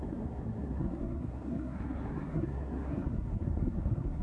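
1988 Johnson 28 hp two-stroke outboard running steadily, driving the boat along under way at an even throttle.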